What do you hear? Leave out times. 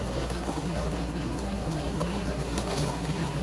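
Spinach and cream sauce simmering faintly in a frying pan, with small bubbling pops scattered through a steady low hiss.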